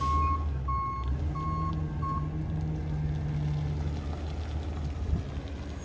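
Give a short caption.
Heil rear-loader garbage truck's natural-gas engine running while the truck backs up.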